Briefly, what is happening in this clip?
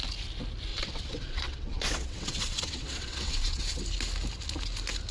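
Spinach leaves being picked by hand: faint, irregular snaps of stems breaking and rustling of leaves and the crinkly plastic bags they grow in.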